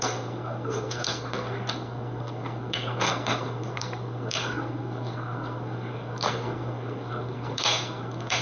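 Boiled snow crab legs being cracked and snapped open by hand, giving a series of sharp, short shell cracks and clicks at irregular intervals, about a dozen in all, over a faint steady low hum.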